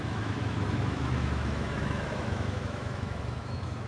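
Steady low rumble and noise of road traffic, a little louder between about one and three seconds in.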